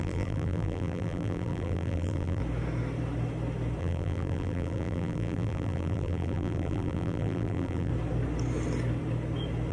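Steady low hum with a light hiss from a running household appliance motor.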